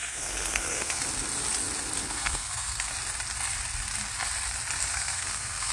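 Ribeye steaks sizzling steadily on a hot Blackstone flat-top griddle, with scattered small pops of fat.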